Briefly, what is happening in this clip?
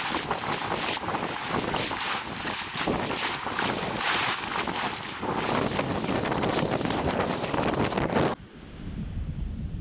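Wind buffeting the microphone over waves washing onto the beach, a loud, steady rush.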